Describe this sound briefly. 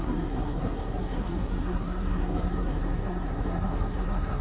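Helicopter cabin noise in flight: the steady, loud drone of the rotor and engine with a high whine held through it, heard from inside the cabin.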